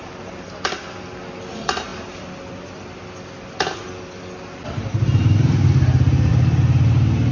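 Three sharp knocks, a metal spoon striking the rim of a large cooking pot of pulao. Then a loud low rumble sets in about four and a half seconds in and holds steady.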